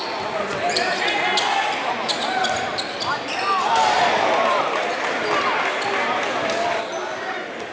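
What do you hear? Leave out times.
Live game sound in a gymnasium: a basketball bouncing on the hardwood court amid steady crowd chatter, echoing in the large hall.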